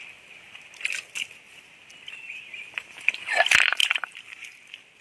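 Shallow stream water sloshing and splashing as hands grope through a pool for stranded fish, with scattered small clicks and a louder thump about three and a half seconds in. A steady high hiss runs underneath.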